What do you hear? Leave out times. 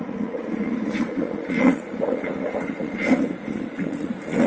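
Historic single-seater race car engines running at low speed as the cars roll along the pit lane.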